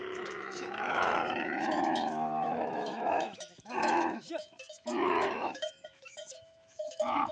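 Young dromedary camel bellowing in protest as it is held and its legs are roped: a long gurgling groan, then several short loud calls about a second apart.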